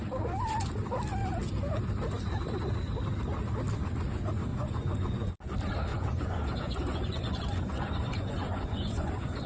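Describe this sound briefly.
Guinea pigs munching fresh cut grass: many quick, crisp crunching clicks of their chewing over a steady low background hum.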